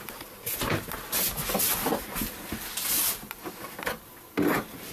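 Handling noise on a kitchen table: a few knocks and clicks with short scraping, rustling sounds as a plastic funnel is fitted into the neck of a large plastic water bottle.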